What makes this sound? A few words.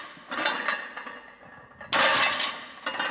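barbell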